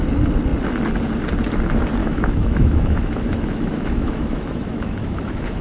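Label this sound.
tyre noise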